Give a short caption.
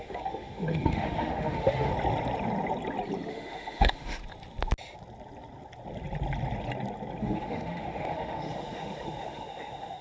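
Scuba regulator exhalation bubbles heard underwater.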